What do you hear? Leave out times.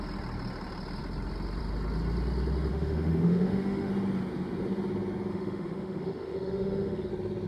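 John Deere 8330 tractor's six-cylinder diesel engine working under load as it pulls a disc harrow through dry soil.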